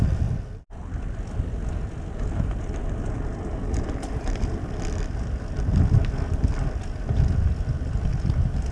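Wind rushing over the microphone of a camera mounted on a moving road bike, a steady low rumble mixed with tyre noise on the paved path. It cuts out briefly about half a second in, then carries on.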